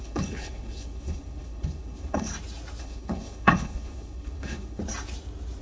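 A spoon stirring a butter-and-flour roux in a saucepan, scraping against the pan in a few short strokes, with a steady low hum underneath.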